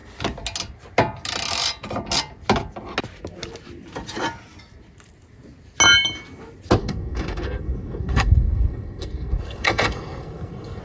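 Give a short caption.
Irregular metallic clinks, clicks and knocks of hand tools and brake hardware as a car's rear brake caliper is unbolted and lifted off the hub.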